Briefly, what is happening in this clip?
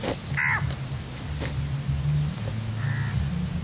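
A crow cawing.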